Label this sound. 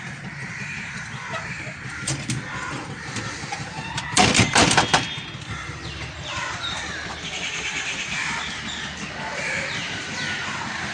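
door latch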